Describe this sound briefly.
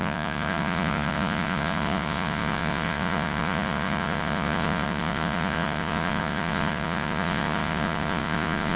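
John Deere 750 compact tractor's three-cylinder diesel engine idling steadily, with a few brief knocks.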